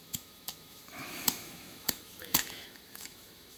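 Silver rounds clicking against one another and against a clear plastic coin tube as they are pushed into it, a tight fit: a handful of short, sharp clicks over a few seconds, the loudest about two seconds in.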